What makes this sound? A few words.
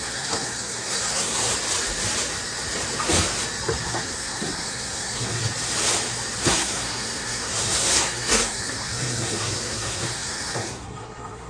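water tap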